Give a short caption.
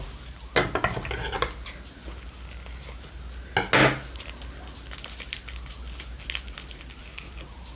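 Small plastic jewelry packet being handled and cut open with scissors.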